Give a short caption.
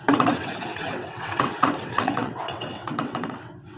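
Steel spoon stirring and scraping around a stainless steel pot of thick milk, clinking against the sides, as jaggery is stirred in until it melts.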